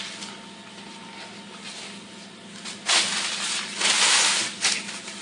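Hand sweeping spilled flour across a silicone pastry mat: a sudden scraping rustle about three seconds in, a second longer brushing stretch just after, and a short click near the end, over a faint steady hum.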